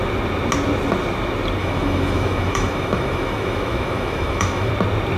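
Pairs of soft clicks, about two seconds apart, the two in each pair a fraction of a second apart, over a faint steady hiss. They are most likely the light button of a Young Living Desert Mist ultrasonic diffuser being pressed as its light cycles through colours.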